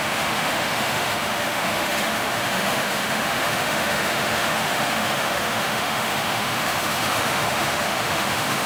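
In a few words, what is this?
tractor engine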